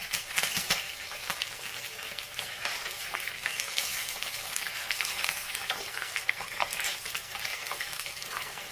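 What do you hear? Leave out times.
Pieces of whiting sizzling and crackling as they fry in hot palm oil and vegetable oil in a pan: a steady hiss with constant small pops. A few sharper clicks come from a fork turning the fish against the pan.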